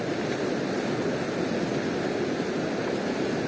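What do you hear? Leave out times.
A river's water rushing steadily, an even, continuous noise with no breaks.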